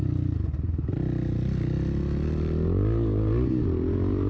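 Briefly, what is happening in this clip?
Honda CRF250F's single-cylinder four-stroke engine revving up and down as the dirt bike is ridden hard.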